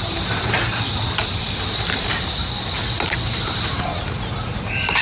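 Metal spoon stirring beaten eggs and chopped herbs in a ceramic bowl, clinking against the bowl: a sharp double click about three seconds in and a quick cluster of clicks near the end. A faint steady high-pitched tone runs underneath.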